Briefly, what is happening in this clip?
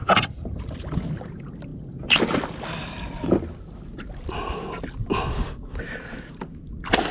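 Water splashing and sloshing around a plastic fishing kayak, with wind rumbling on the microphone and a run of sharp knocks and clatters from the hull and gear. Louder rushes of splashing come a few times.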